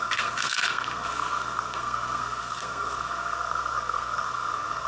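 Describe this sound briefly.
A utility knife slitting the plastic shrink-wrap along the edge of a sealed vinyl LP sleeve.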